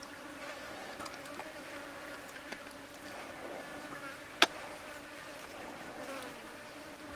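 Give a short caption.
Flying insects buzzing close by in a steady, wavering hum. A few sharp knocks of a knife on a wooden chopping block cut through it.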